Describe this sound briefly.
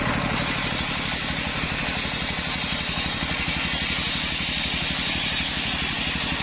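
Stationary diesel engine running steadily, driving a belt-driven circular saw blade that spins with no log yet in the cut.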